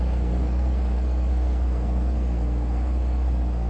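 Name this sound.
motorcycle engine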